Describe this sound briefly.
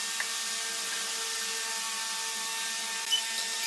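Wood lathe's electric motor running with a steady mechanical hum.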